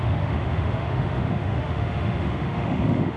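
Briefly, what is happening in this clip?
Jet airliner engines: a steady, loud rumbling roar with a faint whine held on top.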